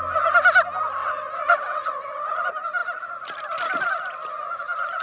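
A chorus of Dybowski's frogs calling, many quick overlapping calls at two pitches, one above the other.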